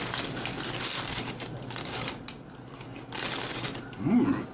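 Paper fast-food bag crinkling and rustling as it is handled and opened, in several spells with quieter gaps.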